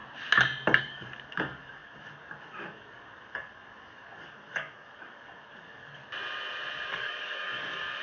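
Pieces of steel square tube knocking and clicking on a wooden workbench as they are set into a corner joint: several sharp knocks, the loudest about half a second in. About six seconds in, a steady hum with a high whine starts abruptly and holds.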